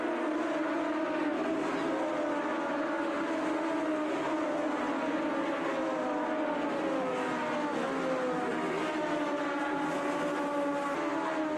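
A pack of motorcycle-engined Legends race cars going through a corner, many high-revving engine notes overlapping, repeatedly sliding down in pitch and climbing again.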